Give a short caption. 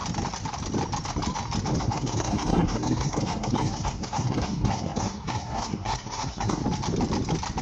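Hooves of three harnessed horses pulling a carriage, clip-clopping on a tarmac road in a dense, continuous run of strikes.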